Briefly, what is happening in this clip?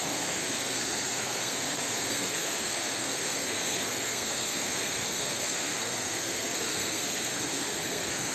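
Mountain stream tumbling over rocks in small cascades.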